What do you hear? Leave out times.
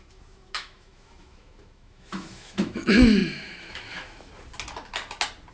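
Clinks and knocks of small hard objects being handled and set down.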